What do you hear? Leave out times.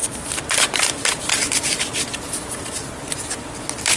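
A deck of tarot cards being shuffled by hand.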